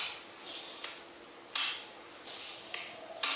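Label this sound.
magnetic balls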